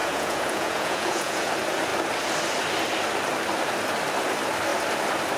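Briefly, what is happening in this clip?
Steady rain falling in an even hiss.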